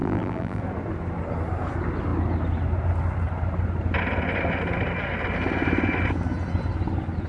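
Helicopter engine and rotor noise, a steady low drone. From about three and a half seconds in, a raspy, higher buzzing tone joins it for roughly two seconds, starting and stopping abruptly, and a single sharp click comes near the end.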